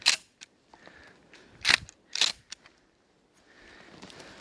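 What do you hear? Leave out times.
Boots kicking and stepping into a snow-covered brush pile.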